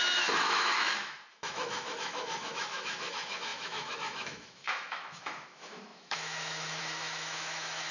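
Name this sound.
sandpaper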